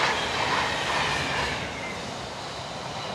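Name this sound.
freight train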